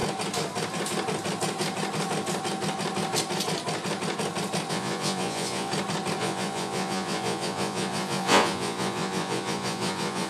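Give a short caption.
CNY E900 computerized embroidery machine stitching a design, a rapid steady run of needle strokes. A few sharp clicks punctuate it.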